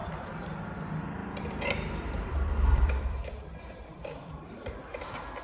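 Scattered light clicks and taps of hard plastic as a baby monkey handles and mouths the parts of a plastic toy tricycle, with a low thump about two and a half seconds in.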